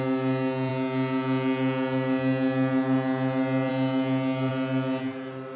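A ship's horn sounding one long, steady blast with a slight throb, fading away over the last second or so.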